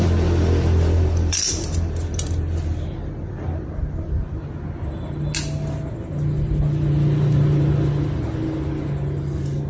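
Steel ruler set down on the table with a sharp metallic clack about one and a half seconds in, then a second, smaller click a few seconds later as scissor work begins. A low steady hum runs underneath.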